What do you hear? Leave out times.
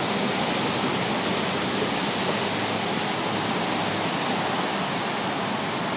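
Wind blowing through a tree's leafy canopy: a steady hiss of rustling leaves with no pause or gust break.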